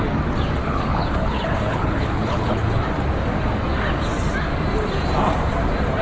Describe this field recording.
urban soundtrack at alexanderplatz, 1st floor above the rickshaw taxi stand. sounds from various sources - pedestrians, metro tram, train - changing at different speeds. 14.06.2008, 18:20